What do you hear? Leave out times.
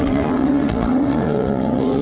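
Drift cars' engines revving hard and falling back over and over as the cars slide sideways, with tyre squeal under them. The engine note swoops up and down the whole time.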